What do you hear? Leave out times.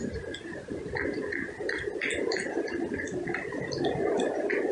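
A cat eating chunks of wet cat food from a plastic plate.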